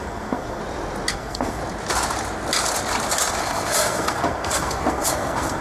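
Cars driving over a railway level crossing, with a run of sharp clacks and knocks from about one and a half seconds in as their tyres cross the track, over a steady traffic hum.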